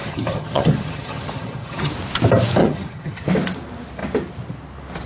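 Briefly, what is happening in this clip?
A person walking in boots across an outdoor yard.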